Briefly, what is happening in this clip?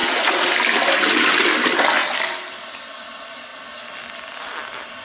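A single click.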